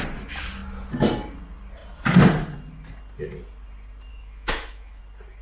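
Several sharp knocks and clicks of kitchen items being handled, the loudest a thud about two seconds in.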